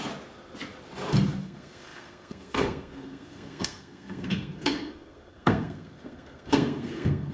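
Oak drawers sliding in and out on metal drawer slides, with a rattling run of the slides and a sharp knock or clack about once a second as the drawers are pushed home and the slides are handled.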